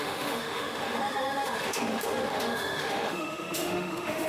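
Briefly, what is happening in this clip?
Flywheel-driven mechanical power press running, stamping metal oil-filter parts with repeated sharp metallic clanks over a steady machine hum.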